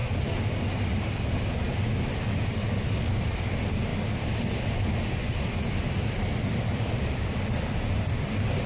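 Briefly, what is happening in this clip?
Steady rushing of a shallow river flowing over stones and rocks, an even noise with no breaks.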